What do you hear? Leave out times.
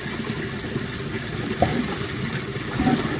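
Water running and splashing as a sluice box is rinsed out into a plastic bucket to collect the concentrates, over a steady rush of running water. Scattered knocks and short rattles come from the metal classifier screen and sluice being handled.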